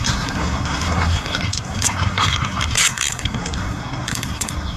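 Nylon zip tie ratcheting as it is pulled tight around a bundle of wire connectors, in short zips about three seconds in and again a little after four seconds, with small plastic clicks as the connectors are handled.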